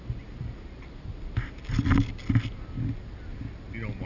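A low rumble with a short cluster of thumps and rubbing noises about two seconds in, the loudest near the middle.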